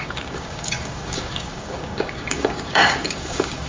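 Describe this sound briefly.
Close-up eating sounds: chewing soft food, with a metal knife and fork clicking and scraping on a ceramic plate.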